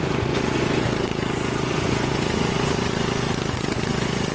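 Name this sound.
lawn mower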